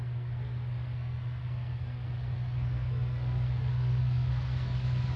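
Lockheed C-130 Hercules turboprop engines running as the aircraft taxis: a steady low drone that grows a little louder about halfway through.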